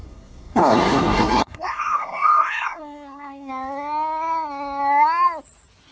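A loud, harsh burst lasting under a second, then a domestic cat's long, drawn-out yowl of about four seconds. The yowl drops to a lower pitch about halfway through and stops abruptly.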